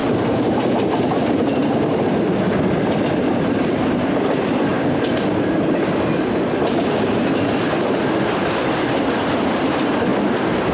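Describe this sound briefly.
Autorack cars of a long freight train rolling past at trackside: a steady, loud rumble and clatter of steel wheels on the rails, with a faint high wheel squeal coming and going.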